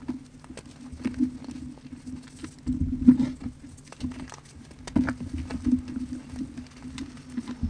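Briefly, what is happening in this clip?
Crunchy, crumbly powder blocks being pressed and crushed by hand, breaking into fluffy powder with dense, uneven crackles and crunches and the patter of crumbs falling.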